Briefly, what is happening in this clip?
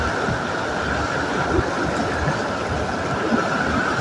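Steady rush of a fast river flowing over rocks.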